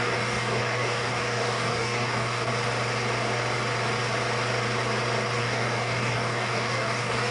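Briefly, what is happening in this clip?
Home-movie film projector running.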